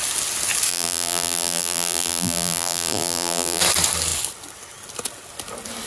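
Beef liver and lamb-tail fat kebabs sizzling over hot charcoal, a steady hiss with scattered crackles and pops. It drops quieter about three-quarters of the way through.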